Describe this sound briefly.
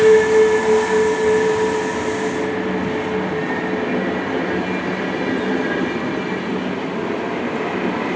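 SBB Re 460 electric locomotive hauling double-deck passenger coaches through the station. The locomotive's steady electric whine is heard first.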